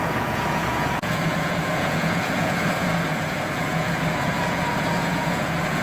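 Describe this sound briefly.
Caterpillar backhoe loader's diesel engine running hard, driving a RoadHog RH4075D hydraulic cold planer that is milling a utility cut in asphalt: a loud, steady grinding with a high whine that wavers in pitch.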